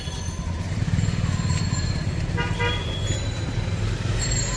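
Street traffic running steadily, with a short vehicle horn toot about two and a half seconds in.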